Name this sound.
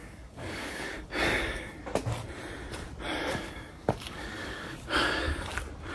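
breathing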